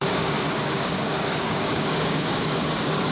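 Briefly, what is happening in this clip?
Aston Martin DB9's V12 engine running at low revs as the car rolls slowly, under steady wash-bay and traffic noise.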